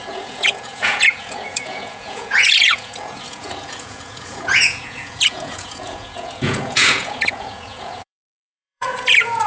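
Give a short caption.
Budgerigars chirping: many short, high chirps scattered throughout.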